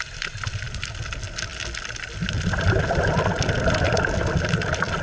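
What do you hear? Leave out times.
Underwater sound of a scuba diver breathing through a regulator.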